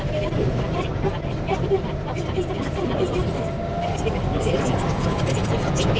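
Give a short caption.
Keihan 8000 series electric train running, heard from the front car.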